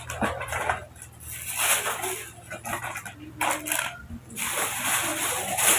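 Plastic bag and cardboard box being handled and rustled, in irregular short bursts.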